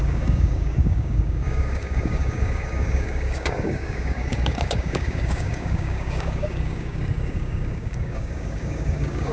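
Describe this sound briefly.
Car tyre rolling slowly over objects on asphalt over a low engine rumble, with sharp cracks and snaps as plastic items break and squash.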